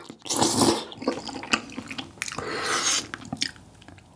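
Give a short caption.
Wide glass noodles in spicy tteokbokki sauce slurped up close to the microphone, a dozen or so wet slurps with chewing in between.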